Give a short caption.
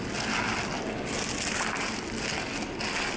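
Hands mixing julienned radish strips with chili flakes and seasoning in a glass bowl: a faint, irregular wet rustling with small crackles.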